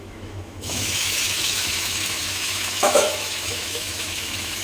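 Straw and shiitake mushrooms poured into hot oil and garlic: a loud sizzle starts suddenly about a second in and holds steady while they fry, with a brief louder sound about three seconds in.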